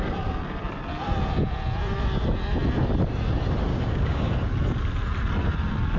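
Sur-Ron Ultra Bee electric dirt bike riding over a bumpy dirt track: the motor's whine rises and falls in pitch with speed, over wind buffeting on the microphone and knocks and rattles from the bike.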